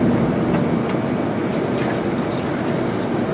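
Wash solution squirted from a plastic squeeze bottle into a strip of small plastic test wells: a faint liquid squirting over a steady background hiss, with a few light clicks.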